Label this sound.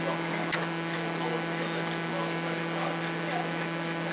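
heatsink handling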